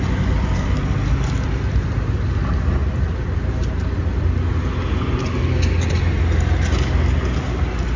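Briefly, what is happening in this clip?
Small clicks and light rattles of a flood light fixture and its hardware being handled and fitted overhead, over a steady low rumble.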